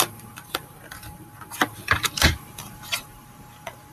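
Tarot cards being handled and shuffled: a scatter of sharp clicks and snaps at uneven intervals, the loudest about two and a half seconds in.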